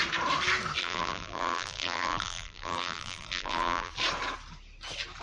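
Monkeys fighting, giving harsh, noisy cries about twice a second, with a short lull near the end.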